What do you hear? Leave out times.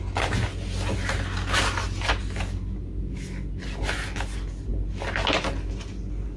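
Paper pages of a handmade journal being turned and handled.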